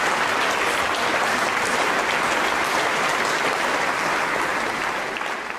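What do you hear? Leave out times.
A large audience applauding steadily at the close of a violin and orchestra performance.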